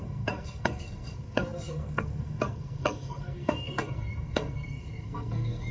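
Heavy meat cleaver chopping mutton on a wooden log chopping block: sharp chops about two a second, thinning out near the end. A steady low hum runs underneath.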